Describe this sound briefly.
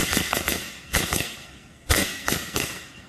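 A pack of Imperial Dragon firecrackers going off, loud.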